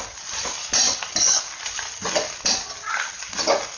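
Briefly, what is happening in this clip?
Shredded cabbage and mustard greens being stir-fried in a wok: a metal spoon scrapes and knocks against the pan in quick, irregular strokes over a steady sizzle of hot oil.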